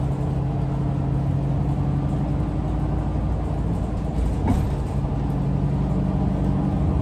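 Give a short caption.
Shuttle bus running, heard from inside the passenger cabin.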